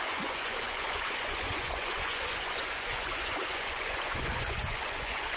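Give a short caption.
Bzyb river water flowing, a steady even rush with a few dull low thumps.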